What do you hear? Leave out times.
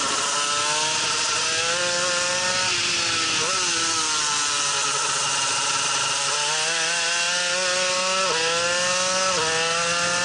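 Shifter kart's two-stroke engine under hard acceleration.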